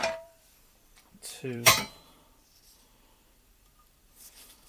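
A short mumble and a sharp metallic clack about two seconds in. Then faint metal ticking near the end as a driver turns a small Loctited threaded fitting into an aluminium crankcase.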